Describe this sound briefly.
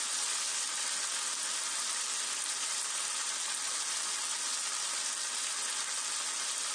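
Spiced chicken and masala sizzling steadily in a hot kadai with a dollop of yogurt just added on top.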